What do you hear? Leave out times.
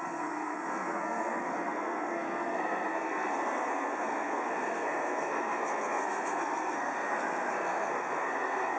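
Freight train of tank wagons hauled by SNCF electric locomotives (BB 26000 and BB 7200 series) passing close by: a steady, loud rumble of wheels on rail.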